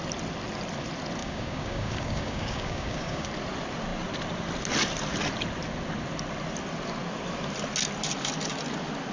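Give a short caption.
Steady wind and water noise.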